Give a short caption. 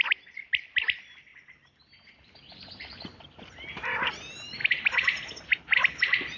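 Common quail (batair) calling: bouts of sharp, rapidly repeated notes, broken by short pauses.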